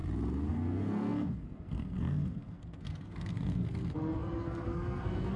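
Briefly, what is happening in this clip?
Formula Offroad buggy engine revving hard, the pitch swinging up and down sharply as the throttle is blipped on a sand hill climb.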